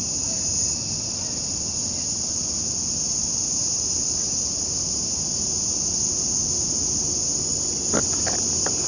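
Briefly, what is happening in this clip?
Steady, high-pitched chorus of insects, unbroken throughout.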